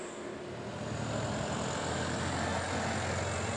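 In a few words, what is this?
truck engine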